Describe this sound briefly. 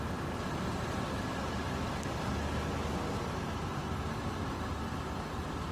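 Steady low rumble of idling engines with a faint steady hum above it.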